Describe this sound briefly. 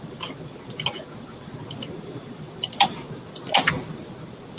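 Computer mouse clicking: a few scattered faint clicks.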